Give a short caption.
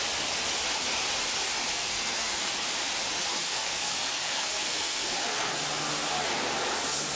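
Automatic car wash running: a steady rush of water spray and machinery.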